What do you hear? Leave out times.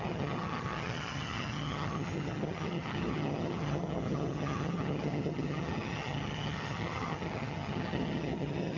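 Onboard sound of an electric RC touring car driving fast: a loud, steady rush of tyre, drivetrain and wind noise. Over it, the motor's whine rises and falls in pitch as the car speeds up and slows.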